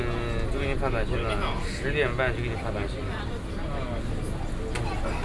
Huangpu District, Shanghai - Line2 (Shanghai Metro)
Line2 (Shanghai Metro), from East Nanjing Road station to Dongchang Road station, Binaural recording, Zoom H6+ Soundman OKM II